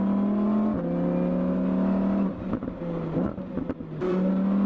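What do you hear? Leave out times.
Audi R8 V10 GT's 5.2-litre V10 under hard acceleration on a racetrack, the revs climbing steeply and dropping sharply at each upshift, over and over. It lifts off briefly a few times, and sharp cracks sound at some of the gear changes.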